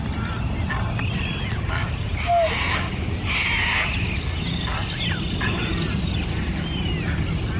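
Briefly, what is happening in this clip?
Black swans and their cygnets calling softly at close range.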